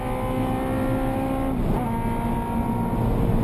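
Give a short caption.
Scion FR-S race car's flat-four engine heard from inside the cabin, pulling hard around the track with a slowly rising note.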